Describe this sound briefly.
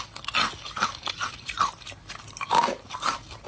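A person biting and chewing chunks of carbonated white ice close to the microphone: a steady run of loud, brittle crunches, bite after bite.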